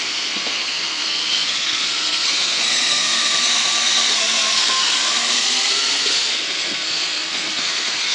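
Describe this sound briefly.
Cordless drill boring through the wooden bridge deck boards, its motor speed rising and falling under load and stopping and starting several times.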